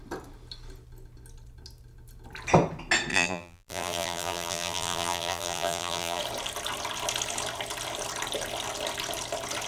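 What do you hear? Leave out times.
Purple cauliflower and purple potato pieces frying in oil in a nonstick pan: for the first two-thirds, sparse pops and crackles of spitting oil.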